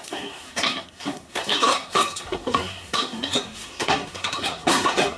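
Repeated clanks and clinks of metal, some ringing briefly: an engine hanging on a hoist's chains being worked loose, with its exhaust header knocking against the car's body because it is caught and hitting.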